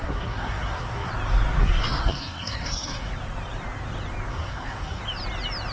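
Several wild birds chirping and whistling in short repeated calls over a low rumble and hiss. The rumble and hiss drop suddenly just under two and a half seconds in.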